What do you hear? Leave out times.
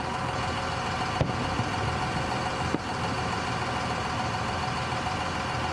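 A steady idling engine drone.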